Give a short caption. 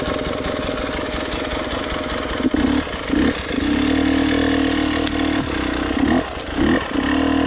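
Off-road motorcycle engine idling with a steady beat.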